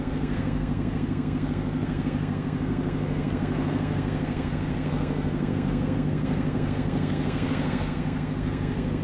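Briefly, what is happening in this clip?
Boat engine running steadily at one low pitch, with a fast, even throb; a hiss swells briefly a few times.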